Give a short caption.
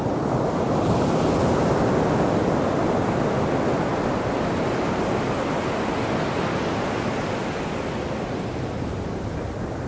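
Atlantic surf: waves breaking and washing up the sand in a continuous rush that swells and eases.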